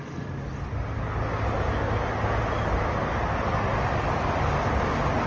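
Jet airliner engines on the runway: a steady rushing noise with a deep low hum that grows louder about a second in and then holds.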